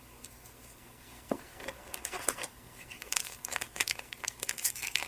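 Trading-card booster pack wrapper crinkling and tearing as it is pulled open by hand, a run of sharp, irregular crackles that starts about a second in and grows busier.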